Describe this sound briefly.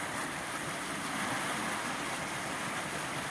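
Rushing floodwater from a swollen creek.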